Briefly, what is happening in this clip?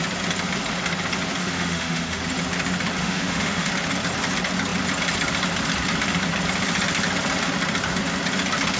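Kubota DC70 Plus combine harvester's 70 hp engine and threshing machinery running steadily as it drives through the rice crop with its header down.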